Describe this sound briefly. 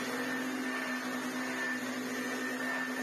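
1980s Hoover Junior U1104 flat-belt upright vacuum cleaner running steadily, with a constant high whine over the motor's drone; it is working well.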